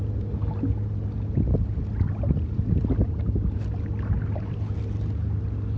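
Small choppy waves lapping and slapping against a kayak's hull, with wind buffeting the microphone and a low steady hum underneath.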